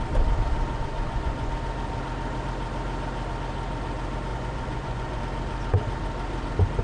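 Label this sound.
bus engine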